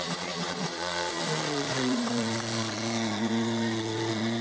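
Portable fire pump's engine running hard, its note wavering and then dropping to a steady drone about two seconds in.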